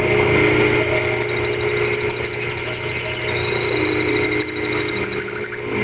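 Vertical milling machine running steadily, a low hum under a high whine, while its quill is hand-fed down into the metal workpiece. The whine drops out near the end.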